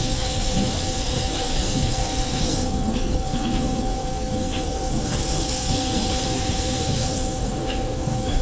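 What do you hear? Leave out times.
Airbrush spraying paint.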